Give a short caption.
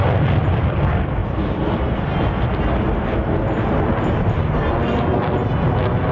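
Twin GE F414 turbofan engines of Boeing F/A-18F Super Hornets flying a display, a loud continuous jet roar.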